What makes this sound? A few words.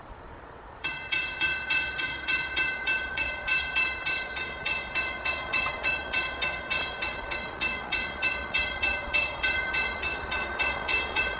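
train horn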